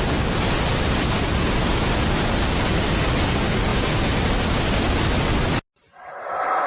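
Steady static hiss, like an untuned TV, that cuts off suddenly about five and a half seconds in. After a brief silence, a fainter sound holding a few steady tones swells up near the end.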